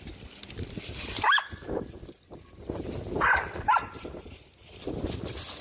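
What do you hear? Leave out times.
A dog barking in short bursts while jumping at a swinging tetherball.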